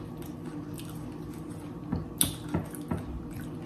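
Eating tortilla chips with taco dip: a few short crunches and wet clicks about two to three seconds in, over a faint steady hum.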